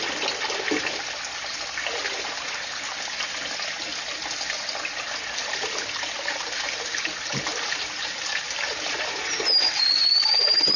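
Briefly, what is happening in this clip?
Stream water trickling and running steadily.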